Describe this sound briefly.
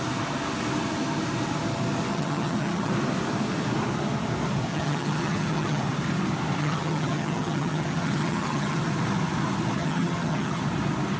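High-speed mixer running, its motor-driven shaft churning liquid in a stainless steel vessel.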